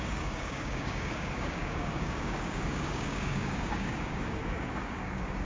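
Steady low rumble of road traffic, with a faint engine hum coming and going.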